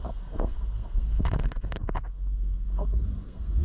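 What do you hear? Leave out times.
Jet ski engine running under throttle, its pitch sweeping up and holding high several times as it accelerates, over a heavy low rumble with frequent sharp knocks.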